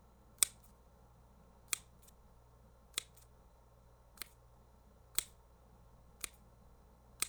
Sound effects > Objects / House appliances
OBJOffc-Blue Snowball Microphone Scissors, Small, Snipping Nicholas Judy TDC
Small scissors snipping.
foley, small, Blue-Snowball, scissors, Blue-brand, snip